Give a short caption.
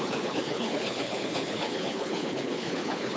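New South Wales 4-6-0 steam locomotive passing close at speed with its train: a loud, steady rush of exhaust and steam mixed with wheel noise on the rails.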